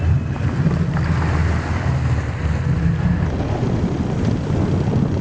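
Amphibious assault vehicles' engines droning steadily as they swim through the sea, with water washing around the hulls and wind buffeting the microphone. The sound shifts abruptly a little past halfway.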